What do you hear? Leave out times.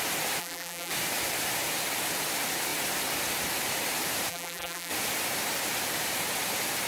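Water pouring down a small weir spillway into a fast river current: a steady, unbroken rush.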